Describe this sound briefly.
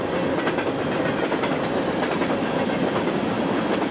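Covered hopper cars of a freight train passing close by at speed: a loud, steady rumble of steel wheels on rail with many faint clicks running through it.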